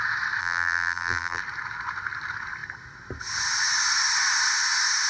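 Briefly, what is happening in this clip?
Sound system of a Bachmann On30 Heisler model steam locomotive standing still, playing steam hiss through its small speaker: a steady hiss.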